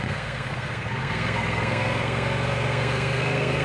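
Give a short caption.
Triumph Speed Twin 900's 900 cc parallel-twin engine on the move, heard from the rider's seat.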